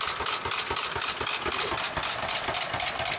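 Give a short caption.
1929 Lister A single-cylinder stationary engine running steadily on TVO, firing in an even, rapid beat while its flat belt drives a saw bench.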